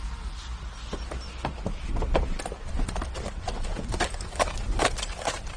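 Galloping horse hoofbeats: a quick, uneven run of clops.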